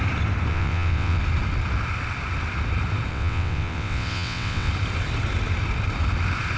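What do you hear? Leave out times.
Steady rushing of airflow buffeting the camera's microphone in paraglider flight, heaviest in a low rumble.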